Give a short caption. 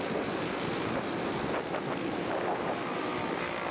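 Racing kart engines of the Briggs & Stratton Animal class running hard, several at once, with their pitch rising and falling over and over as karts pass and go through the turns.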